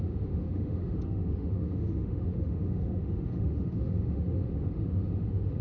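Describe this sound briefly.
Steady cabin noise of a jet airliner in cruise, heard from a window seat over the wing engine: an even low rumble of jet engine and rushing air.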